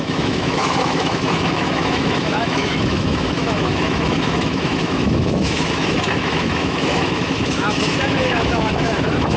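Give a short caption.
Construction-site machine engine, of the kind driving a concrete mixer and hoist, running steadily with a low drone, with people talking over it. The background changes abruptly a few times.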